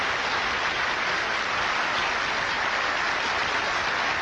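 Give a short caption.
Long, loud applause from a large assembly of delegates, a dense, even clapping that does not let up.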